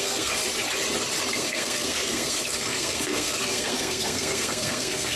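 Bathtub tap running, water pouring steadily into a partly filled tub, with a few brief splashes along the way.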